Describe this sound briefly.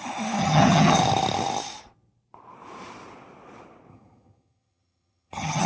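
A person snoring.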